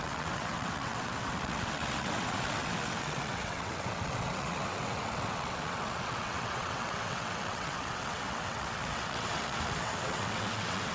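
Small surf breaking and washing up a sandy beach, a steady rushing wash of waves, with wind buffeting the microphone.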